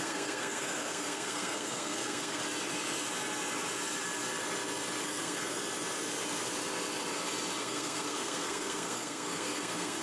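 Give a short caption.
Table saw running steadily while a wooden board is fed through the blade to cut a series of slots.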